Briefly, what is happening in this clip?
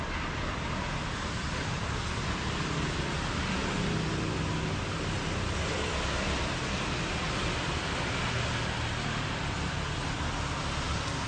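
Steady motor-vehicle traffic noise with a constant low rumble.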